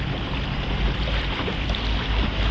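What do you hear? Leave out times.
Water lapping and splashing around a small rowing boat as it is rowed with a wooden oar, over the low steady hum of a boat engine.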